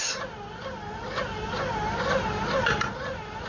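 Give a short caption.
Graco E-XP2 polyurea reactor proportioner and its pumps running.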